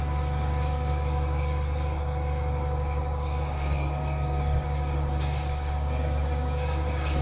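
38-metre concrete boom pump truck running steadily while pumping concrete: a loud, continuous low engine drone with several steady whining tones over it. A short hiss comes about five and a half seconds in.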